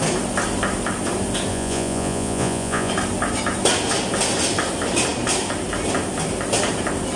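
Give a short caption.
Kitchen knife chopping on a plastic cutting board: quick, even strokes in runs, with a steady kitchen hum underneath.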